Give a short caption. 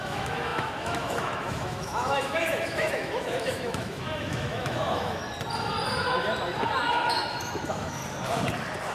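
Indoor basketball game in a large, echoing gym: a basketball bouncing on the wooden court and players calling out to each other throughout.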